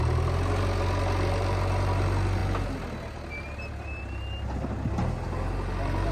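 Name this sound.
backhoe loader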